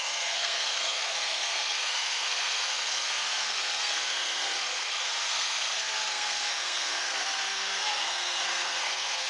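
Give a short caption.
Corded electric STIHL chainsaw running and cutting wood: a steady, loud whining buzz whose pitch dips and rises slightly as the chain bites.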